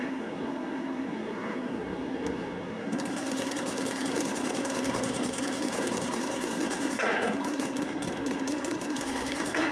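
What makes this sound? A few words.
sewing machine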